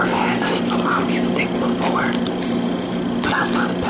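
A woman whispering close to the microphone in short phrases, over a steady low hum.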